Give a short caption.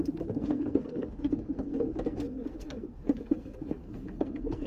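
Many pigeons cooing together in a continuous, overlapping murmur, with scattered sharp clicks and taps throughout.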